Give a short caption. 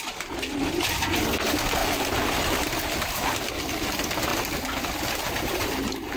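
Many domestic pigeons cooing together, a continuous overlapping chorus of low, wavering coos. Late on there is a single sharp knock.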